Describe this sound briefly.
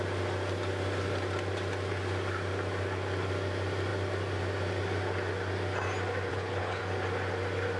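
Borewell drilling rig's engine running steadily, a loud even drone.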